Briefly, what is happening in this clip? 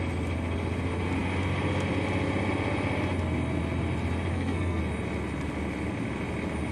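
Diesel engine of a 2003 MCI D4500 coach, a Detroit Diesel Series 60, running under way as heard from on board.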